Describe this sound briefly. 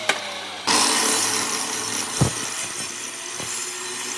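A power saw cutting wood in about six separate passes, each starting suddenly and fading away with a falling pitch as the blade spins down.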